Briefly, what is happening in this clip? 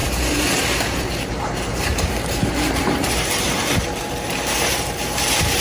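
Tissue paper rustling and crinkling as it is pulled out of a paper gift bag in handfuls, with a couple of light taps.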